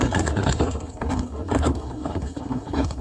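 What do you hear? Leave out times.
Wheels rolling over a dirt and gravel driveway.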